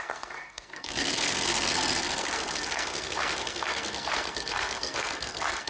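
Game-show prize wheel spinning, its pointer clattering over the pegs as a rapid run of clicks that starts suddenly about a second in and slows as the wheel loses speed.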